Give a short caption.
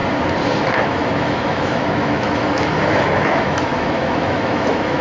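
Steady machine drone with a constant low hum, as from a running fan or pump in a workshop.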